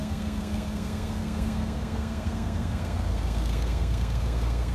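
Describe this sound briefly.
Scania double-decker bus on the move, heard from inside the passenger saloon: a steady low engine drone and road rumble. The engine note shifts up and down a few times as the bus changes speed.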